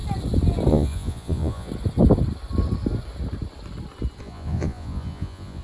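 Gusty wind buffeting the microphone, with cloth flags flapping in irregular low bursts.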